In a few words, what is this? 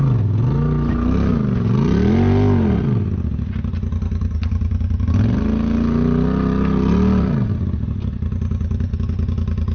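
UTV engine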